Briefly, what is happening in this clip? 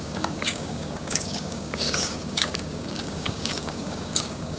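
Close-miked chewing and wet mouth sounds of people eating stewed beef and rice by hand: many sharp smacks and clicks over a steady low hum.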